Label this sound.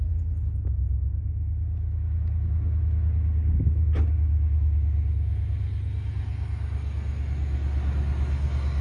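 car engine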